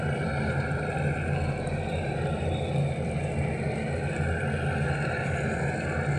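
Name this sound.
machine hum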